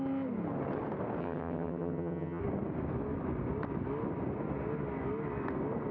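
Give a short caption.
Snowmobile engine running hard while riding, its pitch constantly wavering up and down as the throttle is worked, with a few short clicks.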